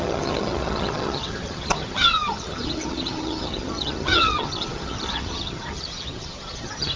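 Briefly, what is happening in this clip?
Distant RC racing catamaran's motor fading away across the lake.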